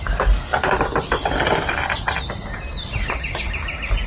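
Small metallic clicks and rattles of retractable dog leashes being handled and reeled in, the leashes not winding up properly, through the first two to three seconds. A bird trills in the background near the end.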